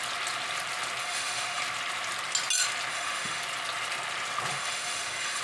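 Brown sauce bubbling and sizzling at a boil in a frying pan while a wooden spoon stirs it, as more cornstarch slurry goes in to thicken it. The hiss is steady, with one short, sharp clack a little before halfway.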